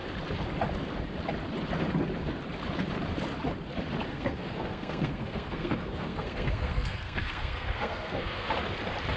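Wind buffeting the microphone over water slapping and splashing against the hull of a Wayfarer sailing dinghy as it sails through choppy water, with many short sharp splashes and knocks.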